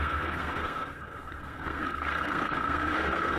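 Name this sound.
motorcycle engine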